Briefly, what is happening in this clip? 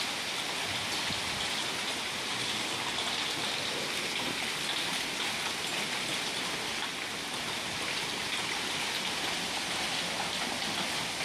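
Torrential rain pouring down onto a patio, pool and lawn: a loud, steady hiss of splashing water.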